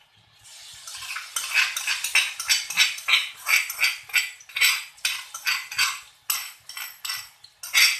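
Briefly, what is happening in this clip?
Pounded chilli sambal paste being scraped out of a stone mortar into an aluminium wok.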